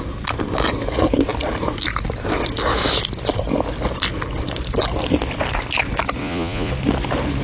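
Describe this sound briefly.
A man chewing and crunching a meal of rice noodles in green curry with raw vegetables and chicken feet, heard close up: many sharp, irregular crunches.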